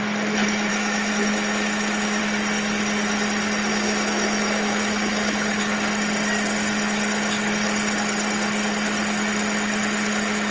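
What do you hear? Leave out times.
Metal lathe turning a steel tie rod ball end, the cutting tool shaving the spinning ball over the machine's steady hum.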